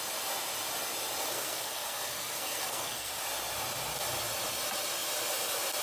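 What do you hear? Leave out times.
TIG (tungsten inert gas) welding arc burning steadily while filler wire is fed by hand into the weld pool: an even hiss.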